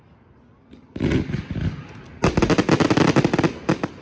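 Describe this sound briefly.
Aerial fireworks going off in clusters of sharp bangs and crackles.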